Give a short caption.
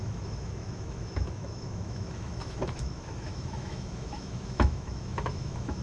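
Sharp knocks and clunks of a Mercury outboard's lower unit being pushed up against the motor's driveshaft housing, which won't seat fully.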